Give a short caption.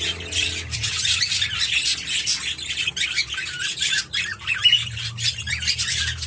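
Budgerigar warbling chatter: a continuous, rapid stream of chirps, clicks and short squawks.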